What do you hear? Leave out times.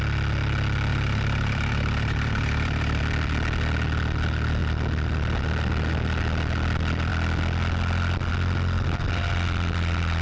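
Motorcycle engine running under way, heard from on board the bike, its revs rising and falling a few times through the bends, with a steady rush of wind noise.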